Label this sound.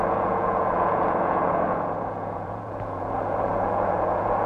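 jeep engine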